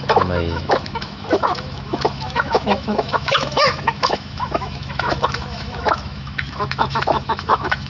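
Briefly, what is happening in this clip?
Chickens clucking softly while pecking food off dry sandy ground, with many quick sharp taps of beaks.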